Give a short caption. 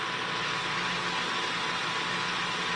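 A metal lathe switches on and runs steadily with a constant hum and whine while the tool takes a 0.050 in cut along a 7075 aluminium bar, shedding long curling chips.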